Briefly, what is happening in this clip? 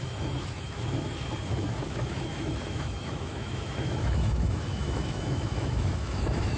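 A cordless drill spins a rotary brush on a flexible rod inside a lint-clogged dryer vent duct.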